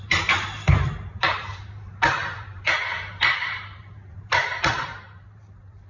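Kitchen knife chopping a potato on a wooden cutting board: about nine sharp strikes, some in quick pairs, over roughly four and a half seconds. They stop about five seconds in.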